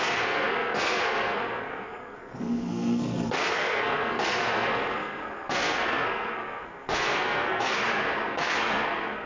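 Gunshots on an indoor firing range: eight sharp reports at irregular intervals, each followed by a long echoing tail off the range walls.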